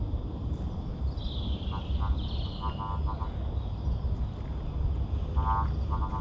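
C.A.T4 cable avoidance tool sounding its pulsing tone in short bursts as it is swept over the ground: it is picking up the field of a buried live electric cable. The bursts come twice, about one and a half seconds in and again near the end, the second louder.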